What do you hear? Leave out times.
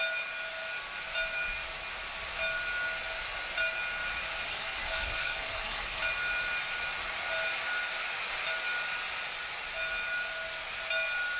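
Steam hissing from the cylinder cocks of Southern Railway 2-8-0 steam locomotive No. 401, a steady loud hiss.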